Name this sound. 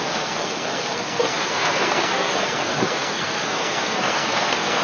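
ocean waves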